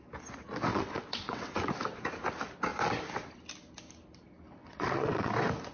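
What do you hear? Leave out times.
Scissors cutting and scraping along the packing tape of a cardboard shipping box: irregular snips, clicks and rasps on the cardboard.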